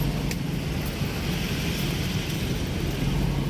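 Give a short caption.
Jeepney's diesel engine running steadily during a ride, heard from inside the open-sided passenger cab, with a few light clicks and rattles.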